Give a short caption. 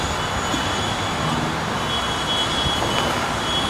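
Steady outdoor urban background noise.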